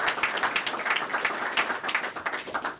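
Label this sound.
applause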